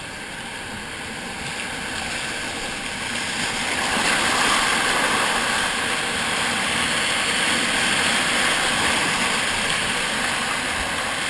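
Whitewater rapid rushing around a kayak, a steady rush of water that grows louder about three and a half seconds in as the boat enters the waves.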